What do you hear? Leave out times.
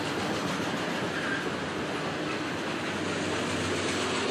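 Loaded covered hopper cars of a potash freight train rolling past: a steady rumble and clatter of steel wheels on rail, with scattered sharp clicks over rail joints.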